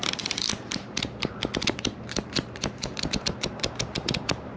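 Paper pages of a small flipbook riffled past a thumb: a rapid run of crisp page flicks, several a second.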